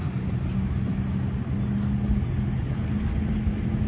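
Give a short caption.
A motor vehicle's engine running with a steady low hum that grows slightly louder.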